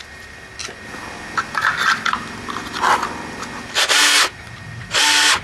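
Cordless drill/driver running in two short bursts, about a second apart, driving screws into a Battery Tender Jr charger's plastic case. Before that come scattered clicks and taps of the plastic housing being handled and fitted together.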